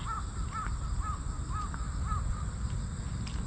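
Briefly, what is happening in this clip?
A cat eating wet food from a stainless steel tray, with small wet chewing and licking clicks.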